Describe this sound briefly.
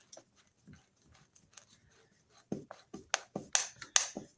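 A thin drywall screw being turned in by hand with a screwdriver through a plastic thermostat base into the wall.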